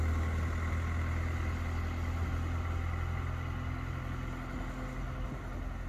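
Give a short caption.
2007 TUG MA50 baggage tractor's engine running just after starting.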